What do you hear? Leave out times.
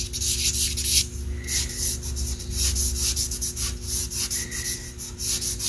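Stick of vine charcoal scratching across drawing paper in many short, quick strokes, faint.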